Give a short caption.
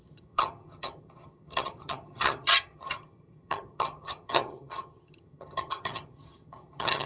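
Adjustable wrench clicking and clinking against a nut and threaded bolt on a blower motor bracket as it is turned a little at a time and refitted, setting tension on the blower belts.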